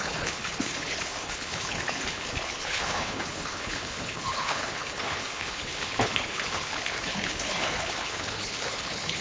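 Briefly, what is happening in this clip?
Water from a stone fountain's jets splashing into its basin: a steady splashing hiss with many small drips.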